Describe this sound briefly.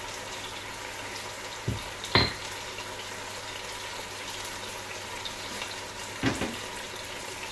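Mussels sizzling steadily in a frying pan with a little water. Five sharp clicks break in at intervals.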